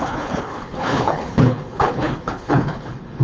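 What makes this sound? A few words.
cereal pouring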